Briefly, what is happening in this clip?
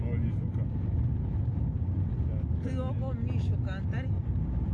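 Steady low road and engine rumble inside a car driving on a rough unpaved dirt road.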